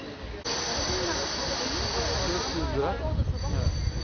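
Several people talking at once, overlapping voices from about a second in, over low rumble from the phone's microphone. A steady hiss with faint high whines comes in suddenly just under a second in.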